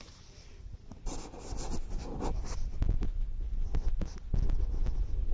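Handling noise on a phone's microphone: rubbing and scraping with many sharp knocks and a deep rumble as the phone is moved. It gets louder about a second in.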